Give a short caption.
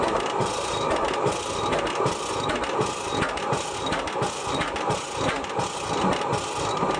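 1905 Reid 15 hp hot-tube two-cycle oilfield engine turning over on its air starter.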